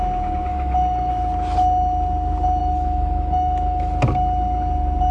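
Volvo turbo engine idling with a low hum under a steady high-pitched whine that pulses faintly about once a second. There is a sharp click about four seconds in as the automatic gear selector is moved.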